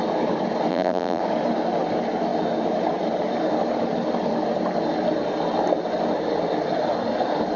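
Steady, muffled underwater noise picked up through an action camera's waterproof housing, with a faint hum in it.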